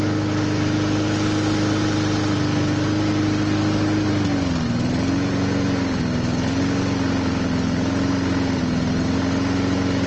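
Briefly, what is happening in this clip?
Mountfield RV150 mower's single-cylinder four-stroke engine running steadily.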